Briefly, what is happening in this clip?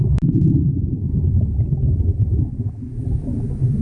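Underwater sound of a diver breathing through a scuba regulator: exhaled bubbles rumble in surging bursts.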